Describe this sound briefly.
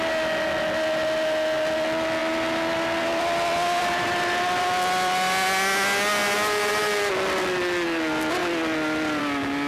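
Racing superbike engine at high revs, heard from an onboard camera. The pitch climbs slowly.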